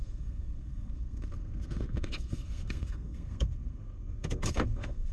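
Low, steady rumble inside the cabin of a Chevrolet Tahoe as it rolls slowly, with a few scattered clicks and rustles of handling, most around four and a half seconds in.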